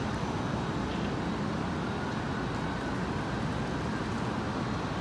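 Steady hum of city traffic on the street below, an even wash of noise with no single vehicle standing out.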